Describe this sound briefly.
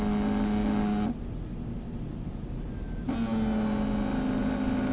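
A smartphone on a hard stone tabletop buzzing for an incoming call.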